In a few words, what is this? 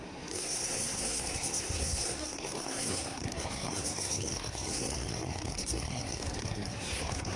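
fishing reel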